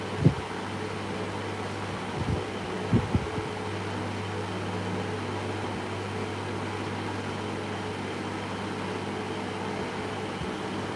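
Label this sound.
machine hum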